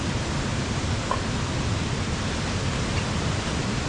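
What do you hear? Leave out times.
Steady rush of river water.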